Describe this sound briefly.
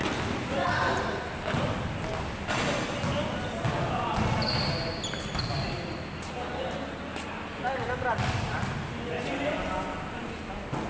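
Basketball game on a hardwood court in a large echoing gym: the ball bouncing and thudding, sneakers giving short high squeaks, and players calling out across the court.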